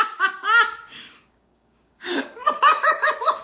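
Women laughing hard in quick repeated bursts of about six a second. The laughter breaks off about a second in, and a second fit of laughter starts about a second later.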